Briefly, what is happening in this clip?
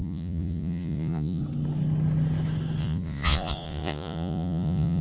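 Steady low engine hum that swells and eases in level.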